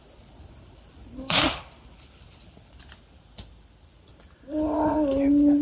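A single sharp pop from a tranquilizer dart gun being fired, about one and a half seconds in. Near the end a long, steady, single-pitched call begins and holds.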